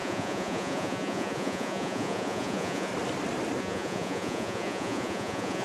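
River rapids rushing in a steady, unbroken noise of churning whitewater.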